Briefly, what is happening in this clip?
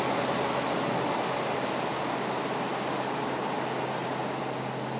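JR Hokkaido KiHa 183 series diesel limited-express train pulling away, its running noise slowly fading as it recedes.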